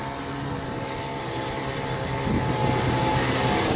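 Small gasoline engine of a vintage Power Ski water craft running steadily as it approaches, growing a little louder. Its pitch eases down near the end as it throttles back.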